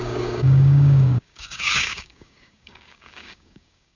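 A metal lathe running, with a loud low motor hum for under a second that cuts off suddenly. Then a single short crunch, like a bite into something crisp, followed by a few faint crackles.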